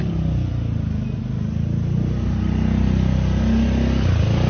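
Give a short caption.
Small motor scooter engine running close by, its pitch rising and falling over and over as the throttle is opened and eased off.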